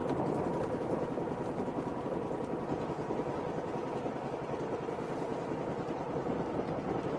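Steady drone of a boat engine running without a break.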